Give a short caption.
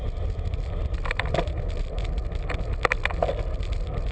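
Steady rumble of wind and road noise while riding a bicycle along a city street, picked up by a bike-mounted camera.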